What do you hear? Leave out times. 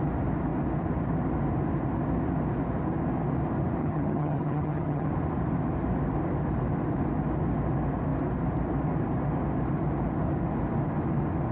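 Steady in-cabin noise of a Boeing 737 MAX 8 at cruise: its CFM LEAP-1B turbofans and the airflow over the fuselage make an even, low drone with a hiss above it, unchanging throughout.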